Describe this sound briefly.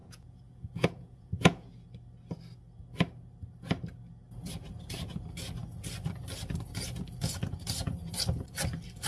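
Kitchen knife chopping vegetables, green onion among them, on a plastic cutting board.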